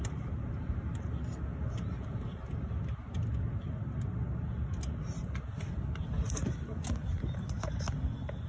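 Light metallic clicks and taps as a 10 mm socket on a long ratchet extension is worked down onto a screw deep in an engine bay. They come irregularly, mostly in the second half, over a steady low rumble.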